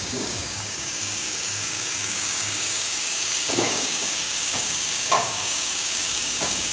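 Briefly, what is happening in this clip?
Steady hissing workshop noise.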